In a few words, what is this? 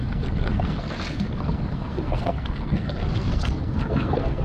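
kayak paddle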